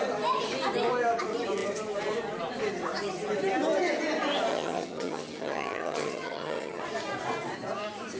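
Overlapping chatter of many guests talking at once, with no single voice standing out.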